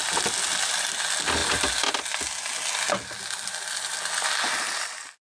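Mini frozen pizzas sizzling and crackling in a frying pan on an electric hob, with a few sharp clicks from handling in the pan. The sound cuts off suddenly near the end.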